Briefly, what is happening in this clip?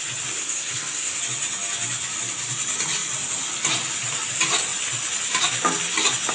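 Sliced onions sizzling in hot oil in a kadhai, a steady frying hiss.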